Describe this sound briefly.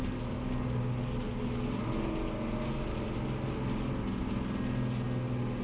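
New Holland TM165 tractor's six-cylinder diesel engine running under way, heard inside the cab.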